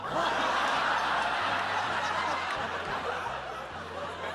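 Studio audience laughing: the laughter breaks out suddenly just after the start, stays loud for a couple of seconds, then slowly fades.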